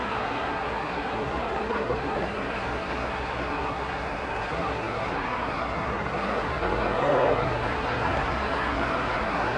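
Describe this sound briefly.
Dense expressway traffic: a steady wash of tyre and engine noise from many cars and trucks.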